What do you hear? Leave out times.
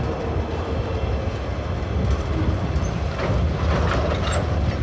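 Tasrail freight train's wagons rolling steadily across a rail overpass bridge, a continuous low rumble.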